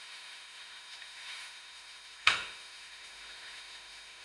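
Chicken pieces sizzling softly in a fry pan as they cook in their own released juices. About two and a half seconds in there is a single sharp clink as the glass lid is set back on the pan.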